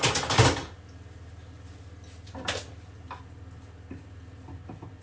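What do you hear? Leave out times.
Metal fork mashing and scraping garlic cloves against a wooden chopping board.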